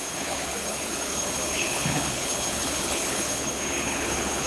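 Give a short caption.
Medium-frequency induction forging heater running, a steady high-pitched whine from the induction coils over a loud hissing rush that swells and drops several times.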